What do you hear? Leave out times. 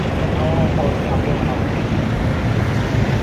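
Busy street traffic close by: vehicle engines running and passing.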